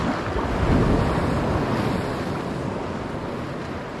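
Wind buffeting the microphone over shallow sea water lapping, with a gust swelling about a second in and easing off.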